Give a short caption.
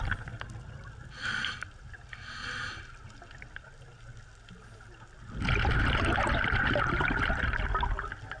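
Scuba breathing heard underwater through the regulator.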